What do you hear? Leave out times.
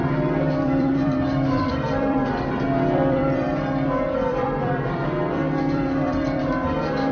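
Church bells being change-rung, striking one after another in quick, repeated falling runs. The tenor bell is struck by a newly fitted clapper that is still bedding in.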